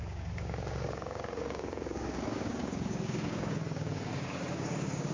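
Boeing AH-64E Apache attack helicopters flying overhead: a steady rapid rotor chop over turbine and engine noise.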